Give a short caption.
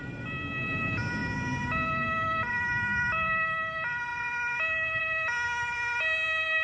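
German two-tone emergency sirens on fire-service vehicles driving past, alternating steadily between two pitches.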